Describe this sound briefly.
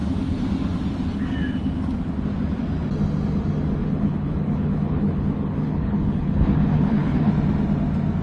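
A DR1AC diesel multiple unit's engine running steadily, a deep constant drone.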